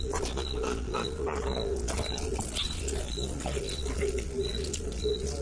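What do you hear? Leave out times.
Belgian Malinois chewing a raw whole chicken, with many sharp crunches and clicks of bone, and the dog panting.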